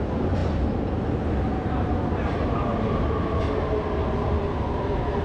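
Beijing subway train pulling into the platform: a steady low rumble, with several whining tones coming in about halfway.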